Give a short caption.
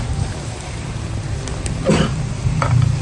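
Pork ribs sizzling on a grill as they are brushed with barbecue sauce.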